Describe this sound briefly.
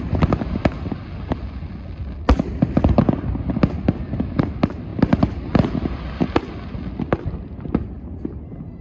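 Aerial fireworks display, shells bursting in rapid succession with many sharp bangs and crackles.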